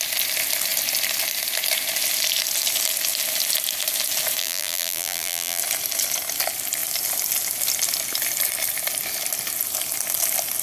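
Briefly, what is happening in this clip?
Bacon frying in hot oil in a small camping pot over a gas canister stove: a steady crackling sizzle.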